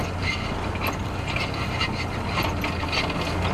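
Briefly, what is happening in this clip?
Off-road side-by-side's engine running under load along a rough dirt trail, its pitch rising and falling with the throttle, with frequent rattles and knocks from the vehicle jolting over bumps.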